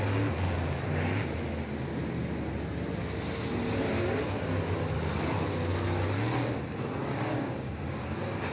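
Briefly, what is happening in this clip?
A pack of limited late model dirt-track race cars at full throttle, their V8 engines revving up and down as they pass.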